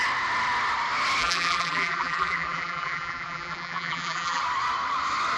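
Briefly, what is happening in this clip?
Car tyres squealing continuously through a long power-slide drift, with an engine revving up and down underneath.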